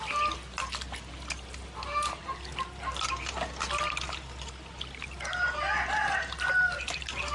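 Chickens clucking in the background, with a longer call about five and a half seconds in, over the splashing and swishing of hands rubbing vegetables clean in a metal bowl of water.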